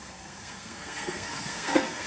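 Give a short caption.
Heavy trailer truck's diesel engine running while its hydraulic ram tips the dump bed up to unload soil.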